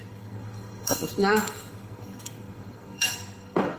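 A spoon clinking against a bowl while eating, three sharp taps, one about a second in and two close together near the end.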